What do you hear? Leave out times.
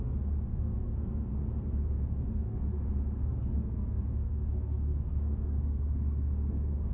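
Steady low rumble and hum of a V/Line passenger train running along the line, heard from inside the carriage.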